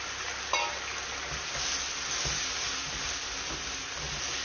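Gobi Manchurian sauce bubbling and sizzling in a pan as fried cauliflower fritters are stirred into it with a spatula.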